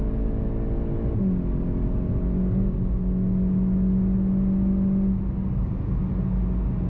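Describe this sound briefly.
Golf 7.5 GTI TCR's turbocharged 2.0-litre four-cylinder engine heard from inside the cabin under hard acceleration.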